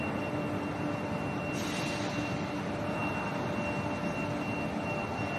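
Electric mold flipper's motor and chain drive running steadily, a constant mechanical noise with a thin high steady tone over it; a little more hiss joins about two seconds in.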